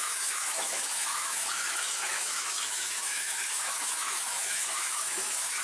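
Kitchen faucet spraying water over a plastic colander full of small eggplants: a steady rush of water splashing on the fruit.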